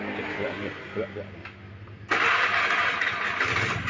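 Honda Vario 110 carburetted scooter's single-cylinder four-stroke engine running, then opened up about two seconds in so that it turns suddenly much louder and holds there. In the mechanic's judgement it runs cleanly here, without the stutter it shows on rough roads.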